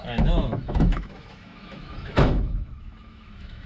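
A Tata Sumo's door slammed shut once, a single sharp bang about two and a half seconds in.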